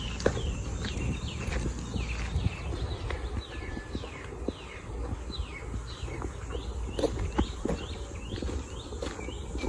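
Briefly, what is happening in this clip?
Footsteps crunching over gravel and dry grass, with wind rumbling on the microphone, while a bird chirps over and over in quick falling notes.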